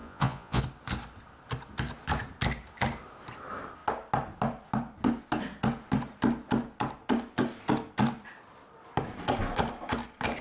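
Sharp knife tip tapping and chipping through eggshells, clicking about three times a second. The clicking breaks off briefly near the end, then starts again on the next egg.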